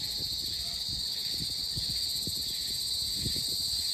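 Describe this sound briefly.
Evening insect chorus: a steady, unbroken high drone, with irregular low rumbles underneath.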